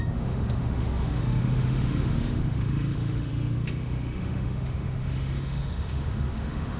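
Motorcycle engine running while riding, a steady low hum that rises slightly in pitch about one and a half seconds in, with wind and road noise. A few short high chirps sound at the start and again around two and a half seconds in.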